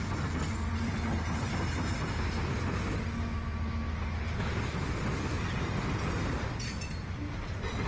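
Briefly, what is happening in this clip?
CSX freight train passing.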